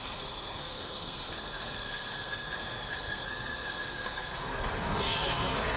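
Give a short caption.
Forest ambience: birds calling, with a few sharp downward-sweeping calls, over a steady high whine and short repeating high pulses.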